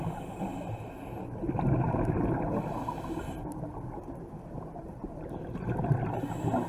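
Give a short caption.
Underwater sound of a scuba diver breathing through a regulator.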